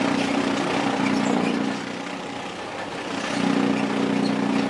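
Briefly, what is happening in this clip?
Chaff cutter chopping dry corn stalks.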